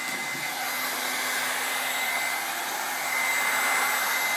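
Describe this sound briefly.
Heat gun blowing steadily as vinyl wrap film is warmed and worked onto a cycle wing, with a faint hum and whine in its noise. A few short knocks from handling the wing and film.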